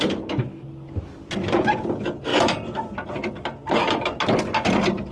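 2-inch ratchet straps being hung on the hooks of a truck's headache rack and slid along the row, their metal ratchets clanking and rattling against the rack in irregular bursts.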